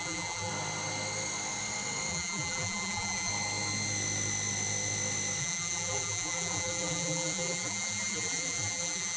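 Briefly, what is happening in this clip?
Belt-driven spindle of a homemade CNC router running steadily with a high whine over a low motor hum while its bit drills into plywood.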